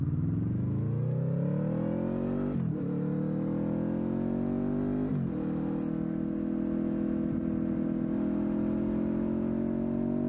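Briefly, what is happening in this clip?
Honda VFR800F's V4 engine through an SC-Project aftermarket exhaust, pulling under acceleration on the road. The pitch climbs steadily in each gear and drops sharply at several upshifts.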